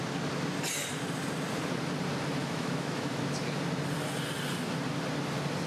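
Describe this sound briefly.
Steady roar of a glassblowing hot shop's gas burners and blowers.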